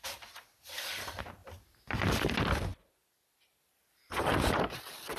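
Handling clatter: two short bursts of rattling and knocking about two seconds apart, then a single sharp knock near the end.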